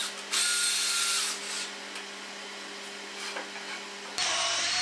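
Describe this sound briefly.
Cordless drill-driver driving screws into birch plywood in three short bursts.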